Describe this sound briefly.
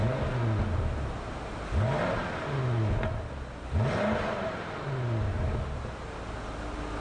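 BMW M5 F90's twin-turbo V8 revved through an Fi Exhaust valvetronic catback.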